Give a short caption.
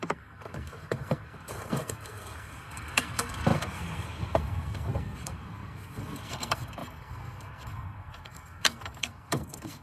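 Hand work in a car's engine bay with the engine off.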